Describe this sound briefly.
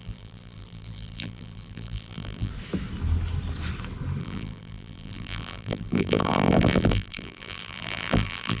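Steady high-pitched insect chirring.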